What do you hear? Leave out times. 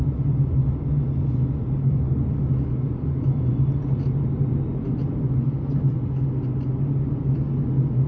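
Steady low drone of a car's engine and road noise heard from inside the cabin while driving.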